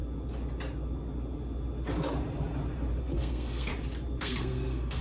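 A few scattered knocks and bumps in a kitchen over a steady low hum, the loudest about two and three seconds in.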